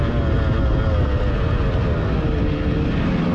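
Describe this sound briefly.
KTM EXC 300 TPI two-stroke enduro engine heard from on the bike, revving hard under acceleration. Its pitch climbs several times and drops back between climbs as the rider works through the gears.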